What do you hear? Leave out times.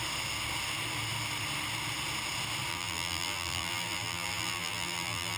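Steady rush of airflow over a wing-mounted camera, with a Cessna 150M's Continental O-200 four-cylinder engine running underneath, throttled back for landing.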